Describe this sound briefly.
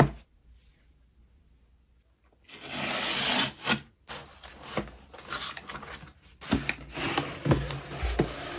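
A cardboard shipping box being handled and opened on a desk: scattered thunks and taps, with louder stretches of scraping and rustling.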